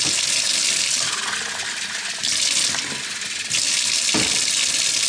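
Kitchen mixer tap turned on suddenly, water running hard into a stainless steel sink, a little quieter for a stretch in the middle, then shut off at the end.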